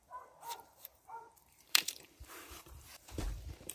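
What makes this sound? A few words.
dog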